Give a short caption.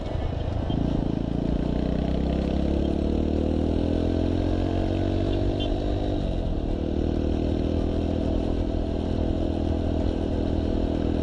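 Small motorcycle engine pulling away.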